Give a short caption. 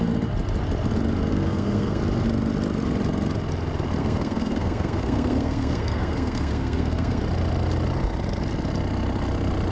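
Off-road dirt bike engine heard from the bike itself, revving up and down repeatedly under throttle while riding a snowy gully.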